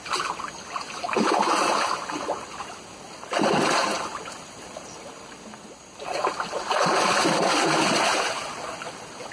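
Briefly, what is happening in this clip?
A hooked golden dorado splashing and thrashing at the water's surface while being played on a rod.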